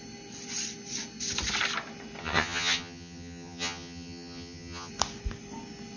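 A steady electrical hum with a few short scuffing noises and scattered sharp clicks, the loudest about two and a half seconds in.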